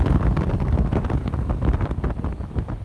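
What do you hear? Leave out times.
Motorcycle being ridden at speed, with heavy wind noise on the microphone over the engine.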